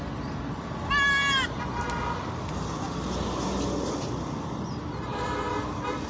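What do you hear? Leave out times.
Young goat kid bleating.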